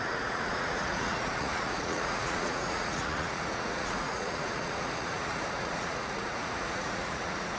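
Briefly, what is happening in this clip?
The motor of an HK BFG radio-controlled glider spools up with a whine that rises in steps as the throttle opens.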